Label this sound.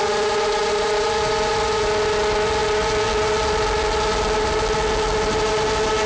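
drone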